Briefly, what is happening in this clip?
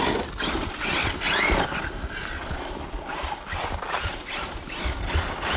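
Electric RC car driving and jumping over rough ground, its motor whining up and down as it revs, with knocks and rattles from bumps and landings.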